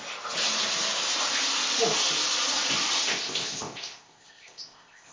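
Bathtub tap turned on, water running hard from the spout into the tub for about three and a half seconds, then cut off.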